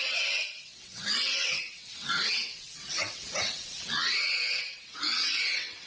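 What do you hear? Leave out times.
Pigs squealing.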